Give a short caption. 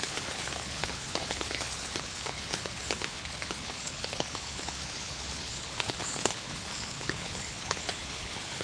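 Food sizzling and crackling in an oiled frying pan, a steady dense crackle of fine pops.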